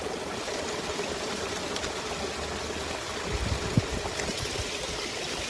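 Small brook flowing: a steady, even rush and babble of running water.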